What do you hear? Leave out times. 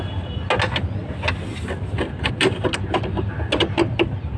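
Irregular sharp clicks, taps and knocks of hands and a screwdriver working on a Mahindra Bolero's plastic air filter housing as it is pressed into place and its clamp fastened.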